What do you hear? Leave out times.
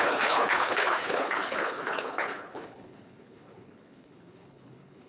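Audience applauding.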